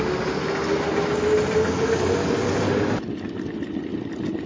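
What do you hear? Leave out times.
Street traffic with a trolleybus driving past, its motor whine rising slowly.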